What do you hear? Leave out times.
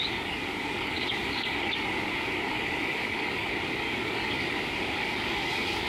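Birds chirping, many short quick calls scattered over a steady outdoor hiss.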